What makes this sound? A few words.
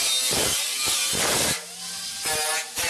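power tool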